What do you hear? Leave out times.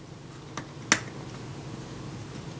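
Light, sharp mechanical clicks and taps from hands and a small tool working the metal fittings of an old box camera.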